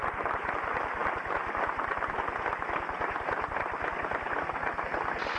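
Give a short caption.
A crowd applauding: dense, steady hand clapping.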